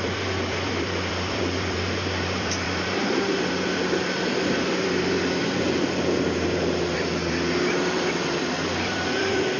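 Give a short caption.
New Holland T6080 tractor's six-cylinder diesel engine running steadily while it tows a SAC slurry tanker, drawing closer and growing steadily louder, with a steady whine over the engine hum. The crunch of tyres on gravel rises as it passes close by.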